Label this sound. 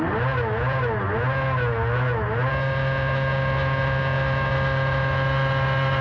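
kart engine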